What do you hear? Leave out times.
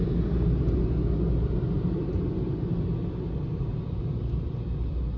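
Steady low rumble heard inside a car's cabin as the car pulls away from a car wash exit, fading slowly.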